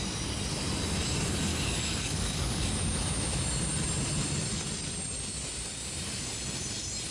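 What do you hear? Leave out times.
Loaded autorack cars of a CSX freight train rolling past at close range: a steady rumble of steel wheels on the rails, with a high-pitched wheel squeal that wavers and comes and goes throughout.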